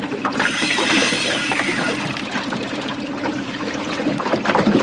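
Outboard motor running steadily on a small aluminium boat, with water and wind noise. A brief falling whine about half a second in.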